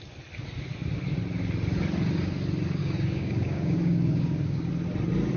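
A motor vehicle's engine running close by in street traffic, building up about half a second in and easing off near the end.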